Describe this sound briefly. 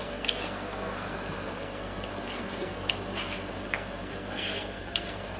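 Y-shaped vegetable peeler scraping the skin off a potato in short, irregular strokes, with small clicks, over a steady low hum.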